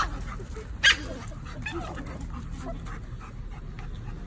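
A dog yipping and whimpering in a standoff over a bone: a short yelp falling in pitch just after the start, a sharper, louder yip about a second in, then softer whines.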